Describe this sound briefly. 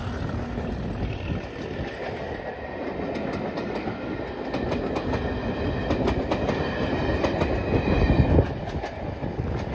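Class 37 diesel locomotive, with its English Electric V12 engine, hauling a rake of coaches past at speed.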